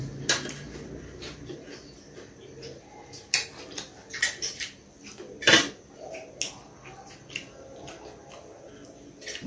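Fingers mixing rice and dal on a stainless steel plate: faint soft wet squishes with scattered light clicks, the sharpest about five and a half seconds in.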